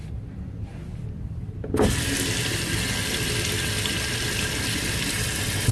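Water tap turned on with a click, water running into a sink in a steady hiss for about four seconds, then turned off with another click.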